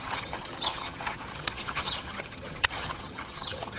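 A bamboo stick scraping the scales off a whole fish on a wooden board: a run of irregular scratches and clicks, with one sharper click about three seconds in.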